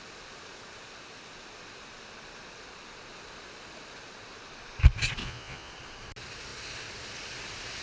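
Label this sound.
river rapids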